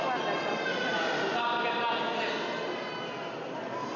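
A group of voices chanting a hymn together, with held notes and a repeated refrain: the congregation singing during the baptism rite.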